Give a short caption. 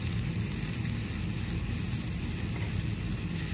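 Stick-welding arc crackling steadily as a 7018 electrode lays the fill pass on a flange-to-reducer joint.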